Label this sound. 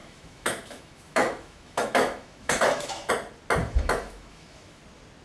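ping-pong ball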